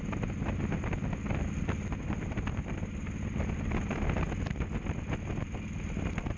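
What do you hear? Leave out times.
Cruiser motorcycle engine running steadily at road speed, with wind buffeting the microphone.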